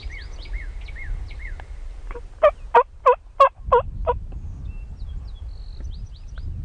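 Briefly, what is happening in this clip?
Turkey yelps blown on a wingbone call.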